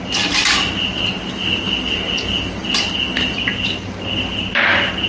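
A few soft knocks and splashes as a handful of rice is tipped by hand into milk in an aluminium pressure cooker pot; the loudest is a sharp knock about four and a half seconds in. A faint high tone comes and goes in the background.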